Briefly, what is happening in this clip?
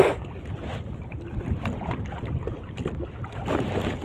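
Small wooden boat rocking on the water, with water lapping at the hull and wind on the microphone.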